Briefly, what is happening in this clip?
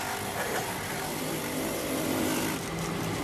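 A handheld rotary buffer running steadily, its abrasive wheel grinding the rubber on the inside of a tractor tyre to prepare it for a patch.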